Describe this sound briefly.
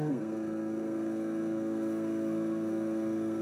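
Kubota excavator running with a steady engine and hydraulic drone.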